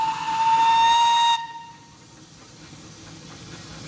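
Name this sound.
steam locomotive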